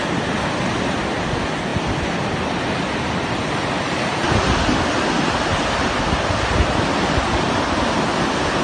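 Small ocean surf breaking and washing up the beach, with wind rumbling on the microphone. The surf grows a little louder about halfway through.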